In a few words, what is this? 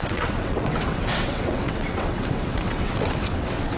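keyboard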